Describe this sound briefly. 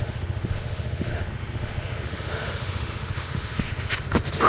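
Royal Enfield Himalayan's 411 cc single-cylinder engine idling with a steady low pulse.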